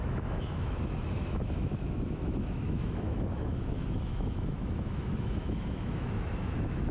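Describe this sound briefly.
Steady, loud road and traffic noise heard while moving along a busy street full of motorbikes and cars, with a rumble underneath. A few brief horn beeps come late on.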